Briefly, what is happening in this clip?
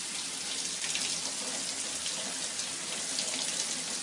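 Water spraying steadily down onto plastic toy figures, washing the paint off them.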